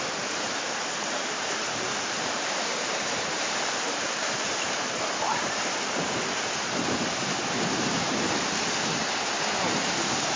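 River water rushing over boulders and small falls: a steady, even wash of water sound.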